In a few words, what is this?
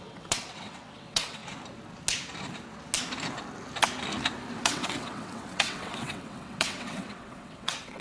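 ski poles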